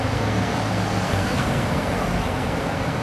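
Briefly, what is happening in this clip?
Steady low hum and rumbling room noise.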